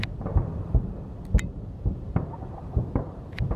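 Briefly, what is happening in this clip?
Distant shelling.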